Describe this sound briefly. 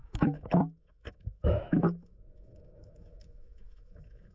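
Water moving and gurgling around an underwater action camera, with irregular knocks and clicks from handling a speargun and gear.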